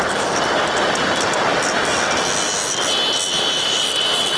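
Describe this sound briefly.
Wind rush and the running engines of many motorcycles, heard from a moving vehicle riding among the pack: a steady rushing noise.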